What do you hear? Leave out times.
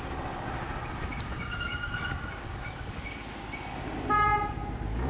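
Motor scooter running through city streets with engine and wind noise.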